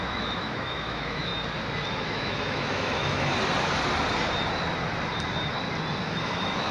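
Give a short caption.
Road traffic at night.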